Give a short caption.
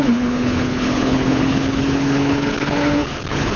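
Car engine revving hard under acceleration.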